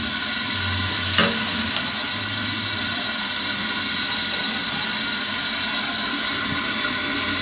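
Steady hiss of a gas stove burner heating a wide aluminium wok of frying oil, while the oil is stirred with a perforated metal skimmer; a brief clink about a second in.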